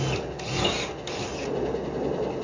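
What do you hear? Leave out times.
Tool work on steel concrete formwork panels as they are fastened: several short bursts of mechanical tool noise.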